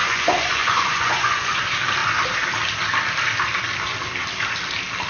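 Steady hissing noise in a working kitchen, with a few light clinks of metal utensils.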